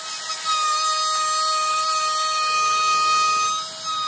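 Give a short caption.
Handheld router with a round-over bit running at speed and cutting the edges of a wooden drawer box, a steady high whine.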